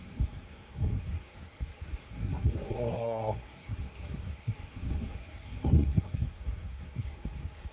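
Irregular low thumps and rustles of handling and clothing close to a phone's microphone, with one short, slightly falling vocal sound lasting about a second, about two and a half seconds in.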